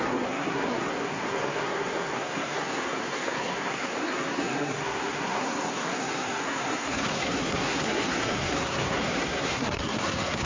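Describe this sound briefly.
Carrier flight-deck aircraft noise in several cuts. First, a twin-turboprop aircraft runs its engines with steady propeller tones.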